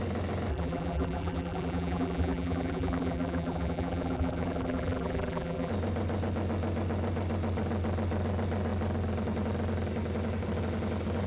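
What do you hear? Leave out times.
1968 Paton GP 500 racing motorcycle's four-stroke twin-cylinder engine idling loudly and steadily through its open megaphone exhausts while warming up.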